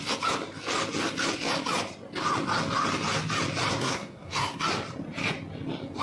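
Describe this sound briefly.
Pastry brush scraping quickly back and forth over a plastic cutting board, spreading cooking oil across it in a fast run of repeated strokes.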